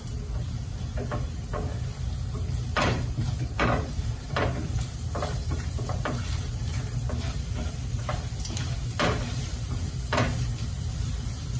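Silicone spatula stirring onions and spices in a non-stick frying pan, knocking and scraping against the pan in irregular taps, the loudest about two and a half and eight and a half seconds in, over a low steady hum.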